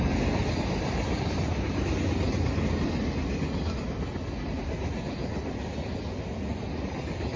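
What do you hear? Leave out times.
Freight cars of a passing train rolling by close: a steady rumble of steel wheels on rail with clickety-clack over the rail joints, rising and easing slightly as the cars go past.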